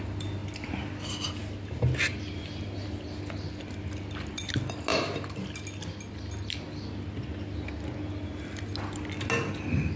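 Steel spoon scraping and clinking against a ceramic serving bowl as pieces of fish curry are scooped out, a few scattered sharp clinks over a steady low hum.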